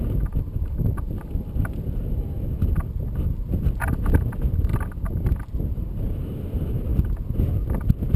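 Wind buffeting the microphone of a camera towed on a line behind a paraglider in flight: a steady low rumble with irregular clicks and rattles.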